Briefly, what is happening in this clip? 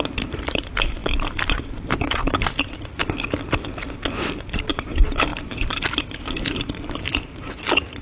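Close-miked chewing of chewy Korean rice cakes (tteokbokki) in spicy sauce: dense, irregular mouth sounds in three long spells.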